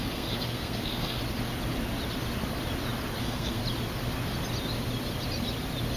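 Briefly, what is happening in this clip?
Outdoor ambience: a continuous chorus of high, rapid chirping animal calls over a steady low rumble.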